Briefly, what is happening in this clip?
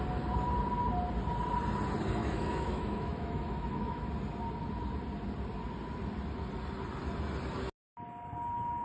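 Ambulance siren alternating between a high and a low note, the hi-lo two-tone wail, over heavy traffic rumble.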